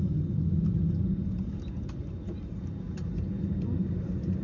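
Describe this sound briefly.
Steady low rumble of an airliner cabin's air-conditioning and ventilation while the jet waits at the gate before departure, with a few faint clicks and knocks from the cabin.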